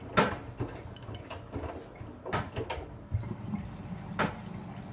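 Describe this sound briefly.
Bosch Serie 8 front-loading washing machine in its wash cycle: water sloshing in the turning drum, with irregular clicks and knocks as the laundry drops.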